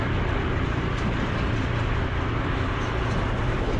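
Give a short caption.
Honda Super Cub C125's air-cooled single-cylinder four-stroke engine running steadily at road speed, mixed with wind and road noise on the bike-mounted camera.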